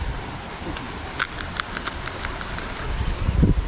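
Wind rumbling on the microphone, with a few light clicks around the middle and a brief vocal sound near the end.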